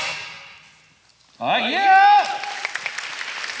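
Hip-hop dance track cuts off, its reverb dying away to near silence. About one and a half seconds in, a loud voice calls out in a rising-and-falling shout, with scattered claps after it. Another such call comes near the end.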